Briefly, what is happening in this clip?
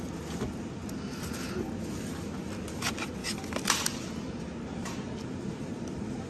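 Steady supermarket background noise with scattered clicks and crackles of plastic produce packaging being handled.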